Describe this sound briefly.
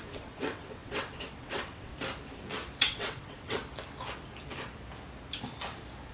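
Close-up eating sounds from a person eating seafood-boil king crab and shellfish by hand: wet chewing, lip smacks and finger sucking, as many short irregular clicks and squelches.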